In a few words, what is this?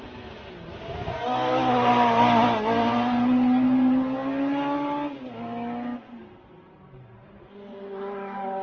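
race car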